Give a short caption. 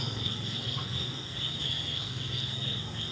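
Crickets chirping in a steady, fast-pulsing high trill, over a faint low steady hum.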